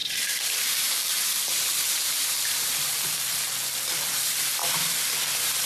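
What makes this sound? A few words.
frying food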